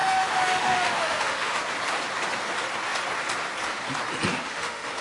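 Audience applauding, the clapping steady and slowly tapering off toward the end.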